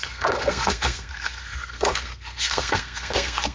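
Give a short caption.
Sheets of a 6x6 double-sided paper pad being flipped over by hand: quiet, irregular paper rustles and swishes as each page turns.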